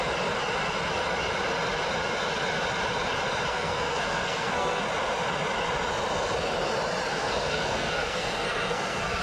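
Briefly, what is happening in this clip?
Dustless blasting nozzle firing a steady, unbroken, loud stream of water and crushed glass against a painted brick wall, stripping cement-backed masonry paint down to the brick.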